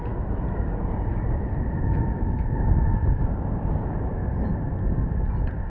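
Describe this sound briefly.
Wind rumbling and buffeting on a camera microphone high up on a steel lattice tower.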